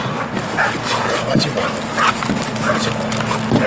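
Young Belgian Malinois giving several short, separate barks and yips while straining on its harness line, worked up at the sight of the bite-work decoy.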